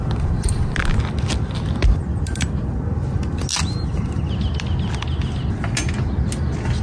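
Scattered sharp clicks and snaps of hand tools: wire cutters and an MC4 crimping tool working on a solar-panel wire and connector pin, a few clicks every second or two, over a steady low background noise.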